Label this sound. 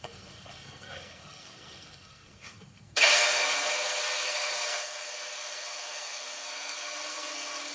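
milling machine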